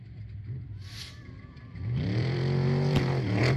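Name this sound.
race car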